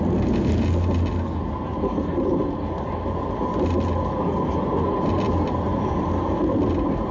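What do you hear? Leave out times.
Modern tram running along its rails, heard from inside the car: a steady rumble with a low hum and a faint steady whine.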